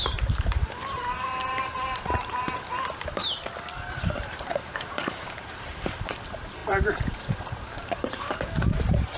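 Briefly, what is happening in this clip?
Chickens clucking, with scattered sharp clicks and knocks of farrier's hand tools on a horse's hoof as a shoe is worked off, and a few low thumps.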